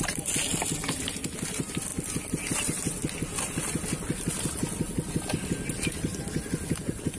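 A small engine running steadily at idle, with a fast even putter of about eight beats a second and a steady high hiss above it.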